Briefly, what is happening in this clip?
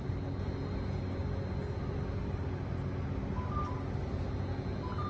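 Caltrain Stadler KISS electric multiple unit humming steadily at the platform, a low electrical drone with a faint high whine over it.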